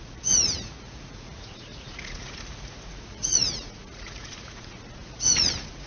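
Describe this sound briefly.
White-naped jay (gralha-cancã) calling over and over.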